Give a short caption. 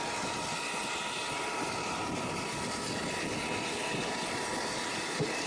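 Passenger train running at speed, heard from an open coach doorway: a WDM-3D diesel locomotive working ahead, mixed with steady wheel-on-rail rumble and rushing wind.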